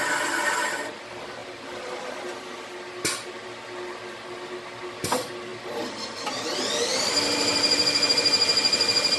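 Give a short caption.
Haas TL-1 CNC lathe running with its spindle turning an AR-15 barrel for threading.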